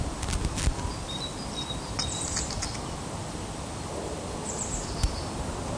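Osprey feeding on a fish at its stick nest: a scattered series of sharp clicks and snaps from bill and nest material, over steady outdoor hiss. A few short, very high bird chirps come through faintly, and a low rumble builds near the end.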